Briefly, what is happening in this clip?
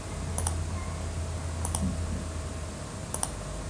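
Computer mouse button clicking at irregular intervals, several clicks in quick pairs, as wire segments are placed in a schematic drawing program.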